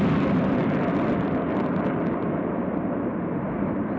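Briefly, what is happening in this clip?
Jet engines of a formation of Sukhoi Su-30SM fighters flying overhead.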